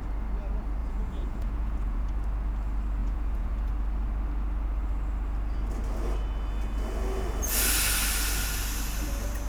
Centre, Ottignies-Louvain-la-Neuve, Belgique - LLN station
The students are going back home at the end of the week. There's a lot of suitcases.
Ottignies-Louvain-la-Neuve, Belgium, 12 March 2016